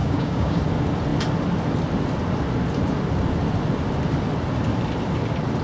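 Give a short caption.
Steady rain falling: an even hiss with scattered sharper drop ticks.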